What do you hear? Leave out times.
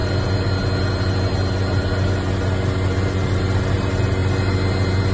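Aircraft engines running steadily, heard from inside the cabin as a loud, even low hum with several steady tones above it.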